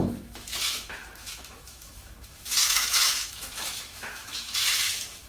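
Neoprene suspension sleeve being worked back into a plastic dog knee brace: rubbing and scraping of fabric against plastic in a few rasping bursts, with a short knock just after the start.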